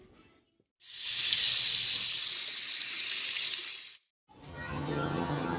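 A loud, steady rushing hiss like running water, lasting about three seconds and starting and stopping abruptly, followed by quieter voices.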